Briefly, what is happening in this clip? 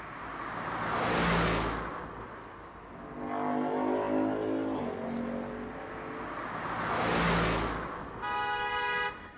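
Road traffic.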